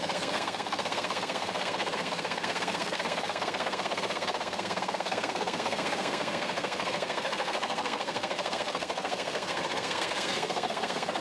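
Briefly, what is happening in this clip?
Gandini Chipper Energy drum wood chipper running under load as branches and small trunks are fed into its drum, giving a loud, continuous, dense chipping noise.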